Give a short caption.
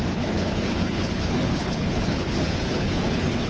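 Steady drone inside the cabin of a Hyundai Universe Xpress Noble coach cruising at highway speed: a low engine hum mixed with constant road and wind noise.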